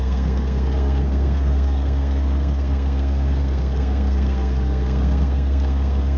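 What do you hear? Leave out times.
A Nissan 90 hp four-stroke outboard running with a steady low drone.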